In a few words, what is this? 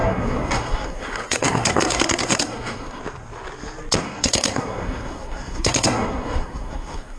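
paintball marker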